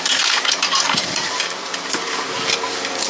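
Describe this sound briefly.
A steady low mechanical hum with several sharp knocks and clicks over it.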